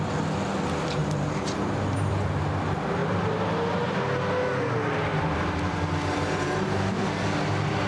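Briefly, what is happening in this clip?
Steady road-vehicle noise with a low drone.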